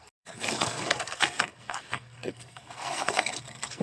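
Hands digging in dry, crumbly soil and dry leaf litter, with irregular scrapes, crackles and crunches as the earth is broken up in a hunt for June beetles.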